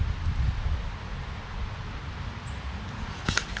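Wind on the microphone: an uneven low rumble with a steady hiss of wind in the trees above it. One sharp click comes near the end.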